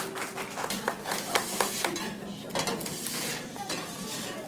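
Rakes scraping and scratching across a wooden stage floor in irregular strokes, with small clicks and knocks among them.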